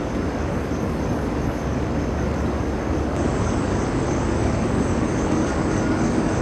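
Crickets chirring in a steady high trill over a steady rushing hiss, with a faint low hum joining about three and a half seconds in.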